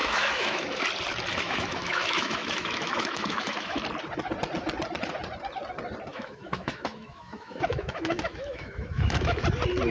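A flock of domestic pigeons feeding at a bowl, with dense rustling and many short clicks, and cooing in the second half. Near the end there are heavy wing flaps as several birds take off.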